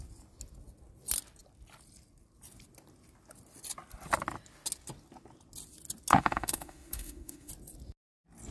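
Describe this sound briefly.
Kitchen knife scoring whole trout on an aluminium tray: irregular clicks and scrapes of the blade against the metal tray, with the light jangle of metal bracelets.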